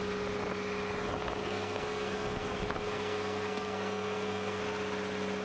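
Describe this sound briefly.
Outrigger boat's engine running at a constant speed, a loud steady drone heard from on board.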